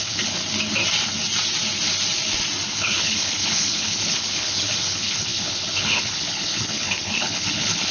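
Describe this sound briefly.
Shredded cabbage, carrots and meat sizzling in a hot wok as they are stir-fried, with a spatula scraping and clicking against the pan.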